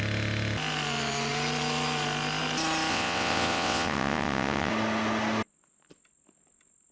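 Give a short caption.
Gas chainsaw running at high revs, its pitch changing in steps.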